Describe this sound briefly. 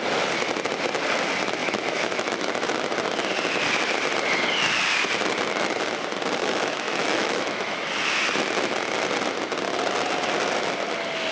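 Aerial fireworks display: a dense, continuous crackle of crackling stars and many small bursts.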